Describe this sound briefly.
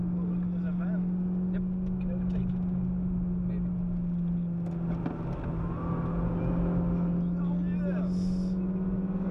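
Citroën DS3's 1.6-litre four-cylinder petrol engine heard from inside the cabin at track speed. The engine note drops in steps as the car slows for a corner.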